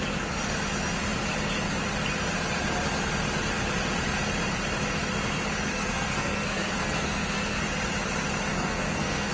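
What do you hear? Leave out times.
Diesel engine of a MAN TGL 12.180 tow truck idling steadily with a low hum, kept running while its loader crane lifts a motorbike onto the flatbed.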